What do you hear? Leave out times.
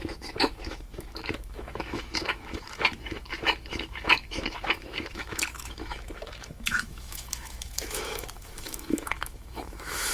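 A person chewing and biting thin-crust pizza, with a steady run of crisp crunches and chewing clicks.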